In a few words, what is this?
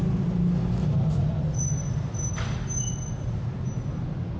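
background rumble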